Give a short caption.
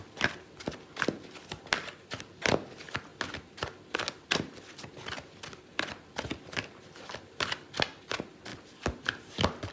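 A deck of oracle cards being shuffled by hand.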